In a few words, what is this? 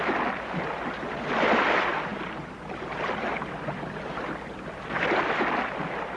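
water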